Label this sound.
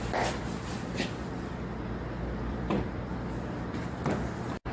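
taps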